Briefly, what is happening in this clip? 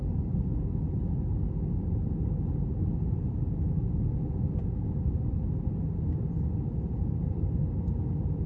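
Steady low rumble of an Airbus A321-200 in flight, heard from inside the cabin: engine and airflow noise with a faint steady hum.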